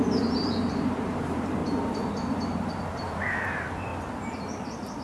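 Small birds singing and chirping in short repeated high notes, with a single lower, harsher call about three seconds in, over a steady low background rumble. The whole sound fades down near the end.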